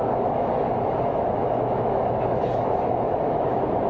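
Cabin noise of a CNR Changchun-built Shenzhen Metro train running between stations: a loud, steady rumble from wheels and running gear on the track.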